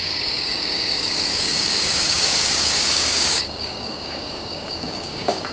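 Crickets chirping in a steady high trill, dropping to a fainter level about three and a half seconds in, with a faint knock near the end.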